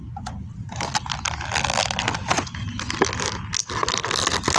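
Toy packaging crinkling and tearing as the box is opened, an irregular crackling with many small clicks that starts about half a second in and grows busier.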